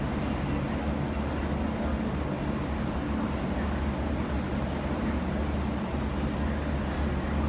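Steady low rumble and hum on an underground metro platform, as a Kwun Tong Line train approaches the station through the tunnel.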